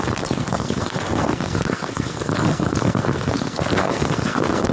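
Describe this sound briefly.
Water from a running Electrolux dishwasher's spray arms spraying and splashing over the dishes and racks, heard from inside the tub.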